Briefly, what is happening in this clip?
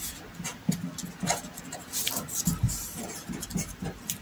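Felt-tip marker writing a line of words: faint, irregular scratches and ticks as each stroke is drawn.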